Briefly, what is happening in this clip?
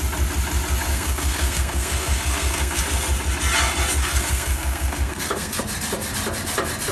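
Mahindra CJ 500 DI jeep's diesel engine running with a steady pulsing beat.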